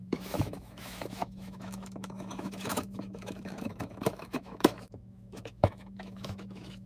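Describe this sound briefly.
Cardboard shipping box being opened by hand: a long run of irregular scrapes, clicks and tearing as the packaging is cut and pulled apart.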